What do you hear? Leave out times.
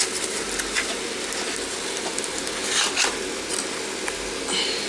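Handling noise: scattered light taps and clicks.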